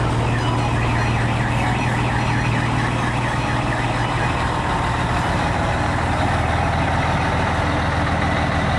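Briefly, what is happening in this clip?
Scania 112 truck's diesel engine running steadily.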